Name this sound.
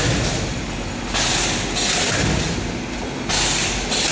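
packaging machine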